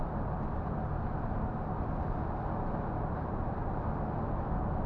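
Scania bus cruising at highway speed, heard from inside the driver's cab: a steady drone of engine and road noise.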